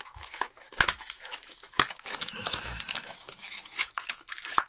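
Clear plastic clamshell packaging being pulled and flexed apart by hand, crinkling and crackling with many irregular sharp snaps.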